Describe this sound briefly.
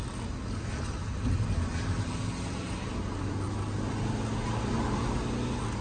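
Alfa Romeo GT's 1.9 JTDM 150 four-cylinder turbodiesel engine and tyre noise heard from inside the cabin while driving: a steady low drone whose pitch climbs as the car accelerates.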